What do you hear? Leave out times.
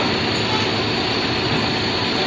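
Steady engine drone mixed with a broad rushing noise, unbroken throughout.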